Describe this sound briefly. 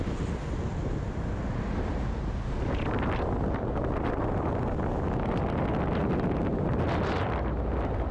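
Strong wind buffeting on the microphone of an action camera mounted on a moving car's roof, with road noise underneath. The sound is steady and loud.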